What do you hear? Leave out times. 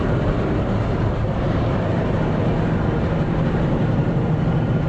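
A homemade all-terrain motorcycle's engine running under load in fifth gear while being ridden.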